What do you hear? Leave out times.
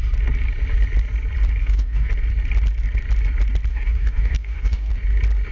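Riding noise from a bicycle over snow, picked up by a handlebar-mounted camera: a loud, steady low rumble of wind buffeting the microphone and road noise, with frequent small clicks throughout.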